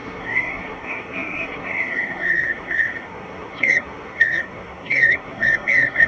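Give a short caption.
A person whistling a tune in phrases of held and sliding notes, over a steady background hiss.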